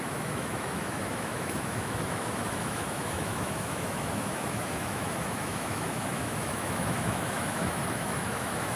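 Steady rushing of a flood-swollen river, an even noise with no breaks.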